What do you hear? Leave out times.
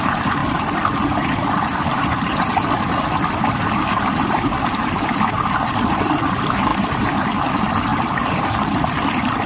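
Stream water rushing over rocks, a steady, unbroken rush.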